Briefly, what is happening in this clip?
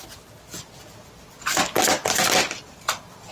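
A deck of oracle cards shuffled by hand in short bursts of flapping and clicking card edges.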